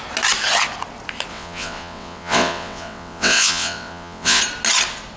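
Metal scraper scraping and knocking on a marble slab while cutting and lifting off a section of cooling hard candy. There are several short strokes about a second apart, with a sharp clack about two and a half seconds in.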